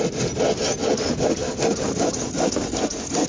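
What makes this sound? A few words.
hand saw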